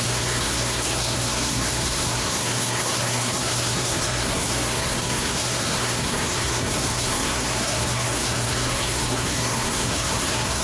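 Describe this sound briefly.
Salmon croquettes frying in hot grease in a skillet: a steady sizzle with fine crackling.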